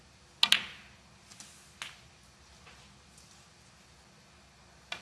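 Snooker cue and balls clicking on the table as a shot is played: one sharp click about half a second in, then fainter clicks about two seconds in and near the end.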